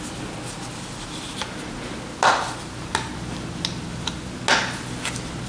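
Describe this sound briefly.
Sharp plastic clicks and snaps from a Moerman Excelerator 2.0 squeegee handle as its adjustable head and lever are worked by hand.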